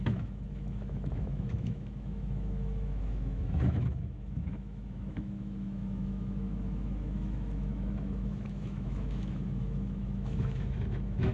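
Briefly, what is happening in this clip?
Kubota SVL75-2 compact track loader's diesel engine running steadily under load while it pushes dirt with its bucket, with a few sharp knocks and clanks of material on the bucket.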